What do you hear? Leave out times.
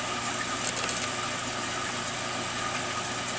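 Steady electric hum of an aquarium air pump running a sponge filter.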